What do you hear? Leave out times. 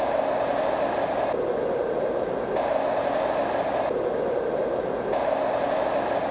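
Fan-type white noise sound machines giving a steady airy rush.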